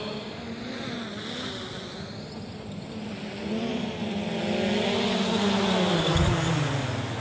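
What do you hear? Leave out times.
Hubsan H501S quadcopter's brushless motors and propellers whirring steadily.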